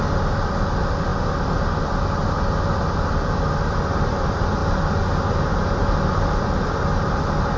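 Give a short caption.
Single-engine light aircraft's piston engine and propeller running steadily in cruise, heard from inside the cockpit as an even drone with a constant hum.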